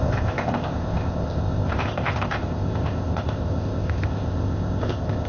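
Typing on a computer keyboard: a run of light, irregular key clicks as a web address is entered, over a steady low hum.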